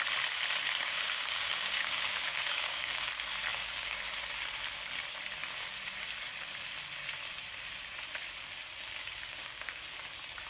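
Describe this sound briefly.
Ginger-garlic paste frying in hot ghee in a wok: a steady sizzle as it is stirred with a silicone spatula. The sizzle slowly dies down as the paste cooks.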